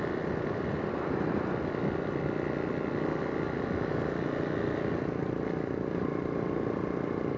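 Steady riding noise picked up by a helmet-mounted mic: the motorcycle's engine running at a steady cruise, mixed with a continuous rush of wind and road noise.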